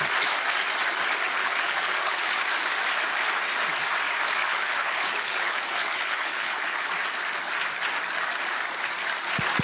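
Audience applauding steadily, with a couple of sharp knocks near the end.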